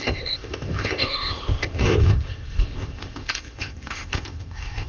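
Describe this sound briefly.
Handling noise inside a car: keys jangling, rustling and scattered clicks.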